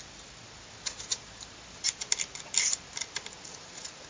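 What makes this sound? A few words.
screws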